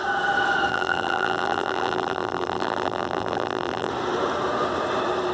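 Electric bumper cars driving around the rink: a loud, steady rumble and whine of their motors and wheels, with one sharp knock about a third of half a second in.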